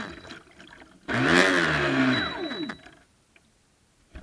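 Feilun FT011 R/C boat's brushless electric motor winding down off throttle, then given a short burst of throttle a little over a second in: the whine rises in pitch, holds for about a second and dies away. A small knock near the end.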